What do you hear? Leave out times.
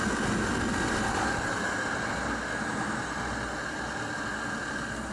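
KTM 525 EXC single-cylinder four-stroke dirt bike engine running on the road under wind rush.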